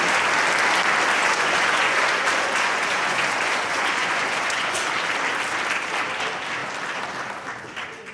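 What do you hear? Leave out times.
Audience applauding in an auditorium.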